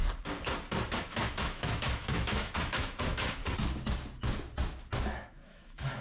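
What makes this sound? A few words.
crackers crushing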